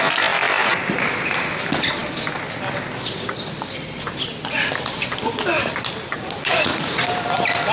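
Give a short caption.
Table tennis ball clicking sharply and irregularly against bat and table, over the murmur of voices in a large hall.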